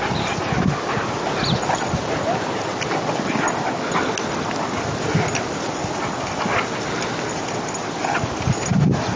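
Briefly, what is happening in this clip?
Dogs play-wrestling on grass: soft, scattered low noises from their mouths and scuffling.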